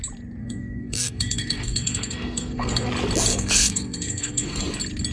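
Small bell clipped to a fishing rod jingling as a hooked catfish pulls on the line, with a couple of short rustling bursts from handling the rod, about a second in and again halfway through.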